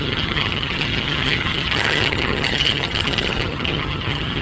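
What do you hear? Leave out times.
Wind buffeting the microphone and tyres rolling over a gravel path during a fast downhill ride, with a few short clicks scattered through.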